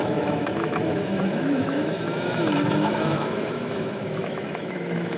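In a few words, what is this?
lathe tool post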